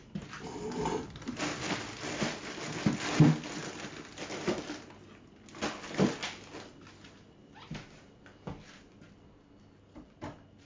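Plastic food packets crinkling and rustling as they are packed into a kitchen drawer, with light knocks and clicks of items going in. It thins to a few scattered clicks in the last few seconds.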